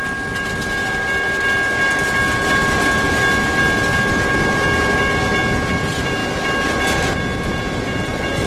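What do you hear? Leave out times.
Slow-moving freight train hauled by SRY Rail Link diesel locomotives, with steady engine and wheel-on-rail noise and a continuous high-pitched wheel squeal.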